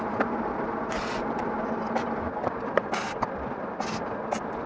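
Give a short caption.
MIG welder arc crackling steadily, with frequent sharp clicks, as a washer and nut are welded onto a seized pipe plug in a turbo exhaust manifold so the plug can be wrenched out.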